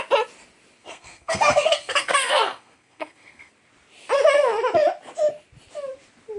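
Toddler laughing and squealing in high-pitched bursts: one at the very start, a longer one about a second in, and another about four seconds in, followed by a few short squeaks.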